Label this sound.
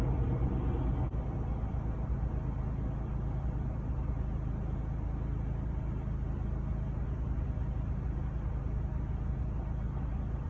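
car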